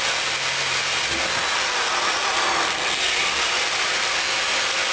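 Electric drill boring a 1/8-inch hole into a copper pipe: a steady, hissing whir with no breaks.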